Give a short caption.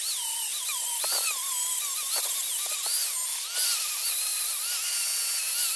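Handheld electric angle grinder stripping rust from a small hatchet's steel head and handle, its motor whine wavering as the disc is pressed into the metal.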